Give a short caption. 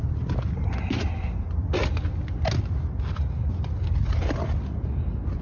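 Footsteps on gravel and scattered clicks and knocks as a car door is opened, over a low steady rumble.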